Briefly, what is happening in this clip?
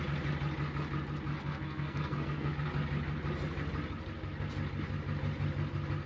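Ford F350's 7.3-litre V8 diesel idling steadily.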